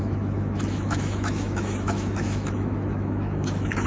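Hand-held trigger spray bottle squirting again and again in short hissy sprays, over a steady low hum.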